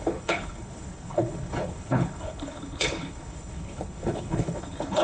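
Light plastic clicks and knocks as a bulb socket and its wiring are handled and fitted into a car headlight housing. There is a sharper click about three seconds in and a few quick ones near the end.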